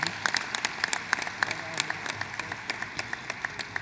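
Audience applauding: a fairly light round of clapping in which single claps stand out.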